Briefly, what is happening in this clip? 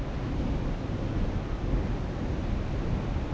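Steady rush of water from the Aberdeen Falls waterfall, an even noise that holds without a break.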